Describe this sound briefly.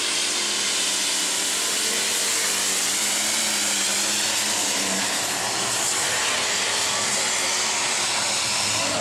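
Super stock pulling tractor's turbocharged diesel engine revving up and running at full throttle through a pull.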